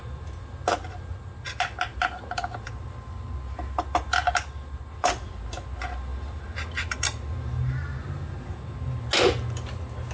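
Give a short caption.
Scattered metal-on-plastic clicks and ticks of a long Phillips screwdriver prying an old PCV valve out of its seat in the engine.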